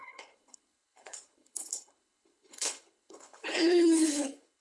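People drinking from bottles: a faint hum, then short swallowing and lip clicks, followed by two loud, raspy, strained vocal noises of disgust about three and a half seconds in and near the end, as the foul-tasting drink goes down.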